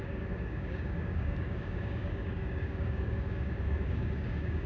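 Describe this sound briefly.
Passenger ferry under way: a steady engine drone with a few constant hum tones, over a heavy low rumble of wind and churning water.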